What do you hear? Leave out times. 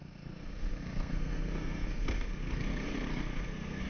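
Dirt bike engine running under way on a trail ride, its pitch rising and falling with the throttle.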